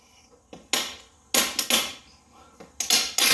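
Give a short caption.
Plastic retaining clips popping loose as the carbon fiber front fascia section of a C8 Corvette is pulled off the fender: about nine sharp snaps, several in quick groups of two or three. Clips on this piece are breaking as it comes away.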